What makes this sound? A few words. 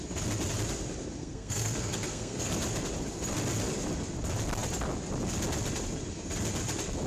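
freight train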